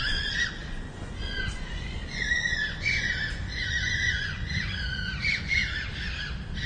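Fox screeching in a run of high, wavering calls. A longer call comes first, then a quick string of short ones from about two seconds in, over a low background rumble.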